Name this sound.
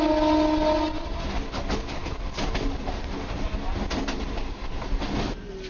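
train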